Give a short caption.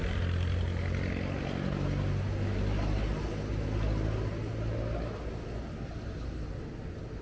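Street traffic.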